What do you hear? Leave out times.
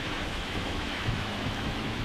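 Steady hiss of rain falling.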